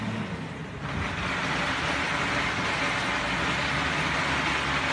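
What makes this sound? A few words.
ship horn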